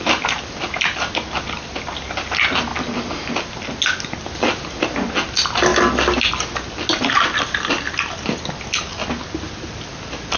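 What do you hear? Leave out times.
A person chewing and biting food.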